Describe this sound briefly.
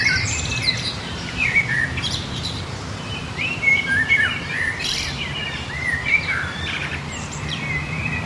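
A chorus of small songbirds chirping, many short quick calls overlapping.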